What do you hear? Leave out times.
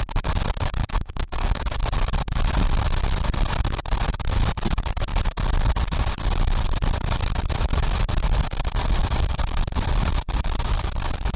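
Wind rushing over the microphone of a Honda CB750 motorcycle riding at highway speed: a loud, steady, distorted rush with short dropouts, and no clear engine note standing out.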